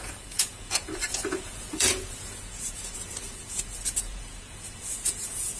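Small handling clicks and knocks of a metal safety razor and its case on a desk, with one sharp click a little under two seconds in. After that come faint crinkling ticks of a paper-wrapped double-edge razor blade being handled.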